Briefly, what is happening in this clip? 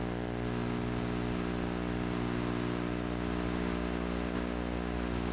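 A steady low buzzing drone that holds one pitch throughout, with many even overtones.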